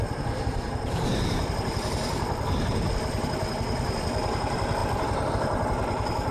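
Single-cylinder engine of a 9 hp go-kart running with rapid, even firing pulses, with two short bursts of hiss about half a second in and near the end.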